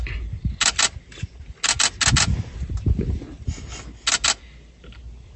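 Camera shutter firing in four quick bursts of two to four clicks each, over a low rumble.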